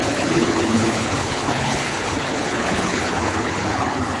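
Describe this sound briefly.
Car driving on a wet cobbled street.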